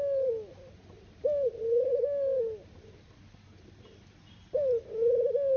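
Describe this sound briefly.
Ringneck dove cooing.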